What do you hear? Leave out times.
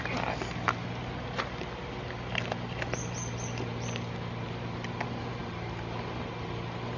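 A steady low motor drone, with small clicks and rustles as goats nibble at a hand and sleeve.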